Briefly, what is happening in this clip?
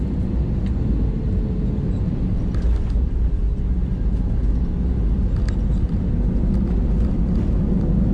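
Inside the cabin of an Airbus A320 during landing: a steady engine and airflow rumble with a faint, slowly falling engine tone, and a few knocks as the wheels touch down.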